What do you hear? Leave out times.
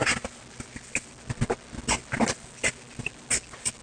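Pencil scratching on paper in short, irregular strokes, a dozen or more quick scrapes as a small sketch is drawn and shaded.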